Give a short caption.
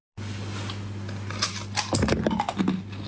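Hard ice cubes being bitten from a clear plastic ice-cube tray and crunched between the teeth: a dense, irregular run of sharp cracks and crunches, over a steady low hum.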